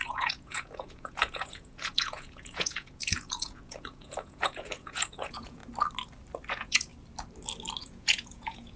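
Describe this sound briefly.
Close-miked chewing of Trolli spider-shaped gummy candy.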